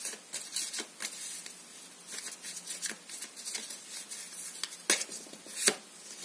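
Tarot cards being shuffled and handled: a string of soft, irregular rustles and clicks, with two louder card clicks about four and a half and five and a half seconds in.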